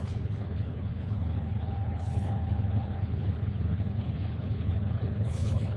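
Steady rush of wind and water on a sailboat underway, with a strong deep rumble. A few brief hissy splashes come near the start, about two seconds in and about five and a half seconds in.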